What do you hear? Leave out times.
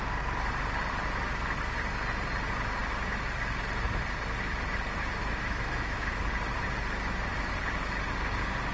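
Car idling at a standstill, a steady low rumble, with cross-traffic vehicles passing. The loudest pass.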